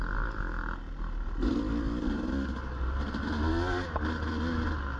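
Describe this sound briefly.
Dirt bike engine revving up and down repeatedly as the rider works the throttle.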